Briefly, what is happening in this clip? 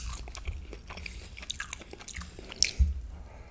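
Close-miked chewing and wet mouth sounds of a person eating shrimp gumbo over rice, full of small clicks and smacks.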